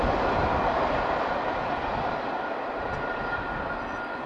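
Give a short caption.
CSX intermodal freight train rolling past, its wheels clicking over the rail joints.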